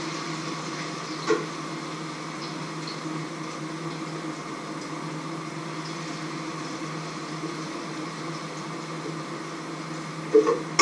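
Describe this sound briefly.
A metal utensil clinks against a pot and frying pan a handful of times.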